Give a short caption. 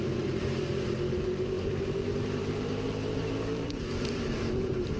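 Dirt-track stock car's V8 engine, heard from inside the cockpit under racing load. It rises and falls in pitch as the car repeatedly accelerates and lifts off.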